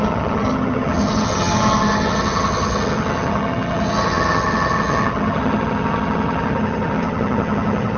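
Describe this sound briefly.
Ford 550 backhoe's diesel engine running steadily at working speed as the machine operates.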